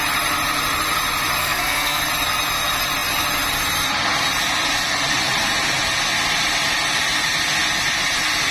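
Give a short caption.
Sawmill band saw running steadily as it cuts through a hardwood beam, a continuous machine drone with a hiss in the high end.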